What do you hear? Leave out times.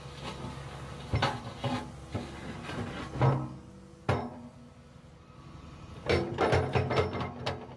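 Excavator's diesel engine running steadily under hydraulic load and slowly getting louder while the rotating coupler turns a set of pallet forks. After a sudden cut, two clusters of loud metal clanks as the forks are set down and a bucket is coupled on, over the engine idling.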